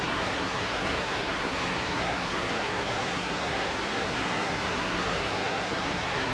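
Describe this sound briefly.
Steady, even static hiss from an analog television tuned to a channel with no signal: the station has shut off its transmitter, leaving only noise.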